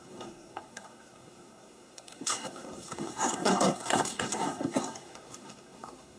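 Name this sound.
handling noise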